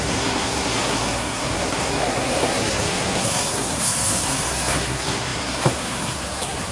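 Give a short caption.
City buses running in street traffic, their engines a steady low rumble.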